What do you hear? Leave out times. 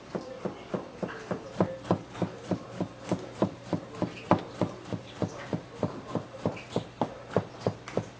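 Large kitchen knife rapidly slicing a rolled sheet of thin egg crepe into strands, each stroke knocking on a plastic cutting board.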